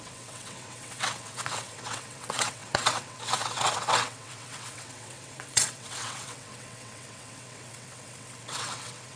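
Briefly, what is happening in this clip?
Light clinks, taps and rustles of a measuring spoon, spice containers and a plate on a kitchen counter as seasoning is sprinkled over sliced tofu.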